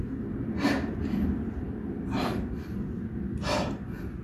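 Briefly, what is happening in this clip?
A man's forceful breaths in time with dumbbell side bends.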